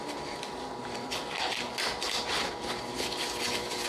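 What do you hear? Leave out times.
Thin white packing wrap rustling and crinkling as hands pull it apart to free a small glass bong bowl.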